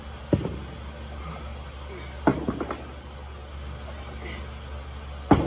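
Iron weight plates knocking and clanking on a loaded barbell as a plate is worked off the sleeve: one sharp knock under half a second in, two close together in the middle and a quick cluster near the end, over a steady low hum.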